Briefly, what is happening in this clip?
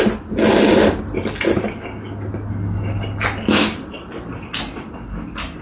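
Mukbang eating sounds from a bowl of kalguksu noodle soup: noodles slurped in loud irregular bursts, with metal chopsticks clicking against the bowl in between.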